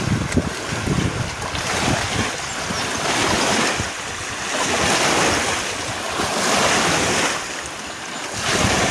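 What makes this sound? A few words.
waves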